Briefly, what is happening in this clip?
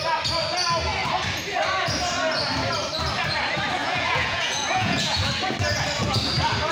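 Basketball game in a large gym: a ball bouncing repeatedly on the court under shouting from players and spectators.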